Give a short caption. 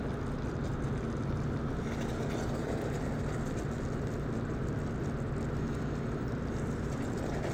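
Hot caramel bubbling and hissing in a saucepan as warm cream is poured in slowly and stirred in.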